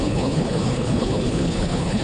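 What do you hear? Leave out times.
A car being driven hard, heard from inside the cabin.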